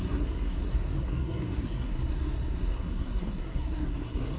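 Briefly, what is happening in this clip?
Steady low rumble of a TTC Flexity Outlook streetcar running along its track, heard from inside the car, with a faint hum that slowly rises and falls in pitch as it moves.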